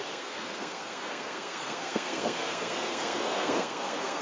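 Small Gulf of Mexico waves breaking and washing up a sandy beach: a steady rush of surf that swells toward a louder break near the end.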